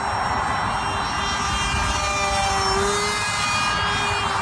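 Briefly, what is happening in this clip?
A small radio-controlled airplane's motor and propeller whine as it makes a low flyby. The whine grows louder and higher as the plane approaches.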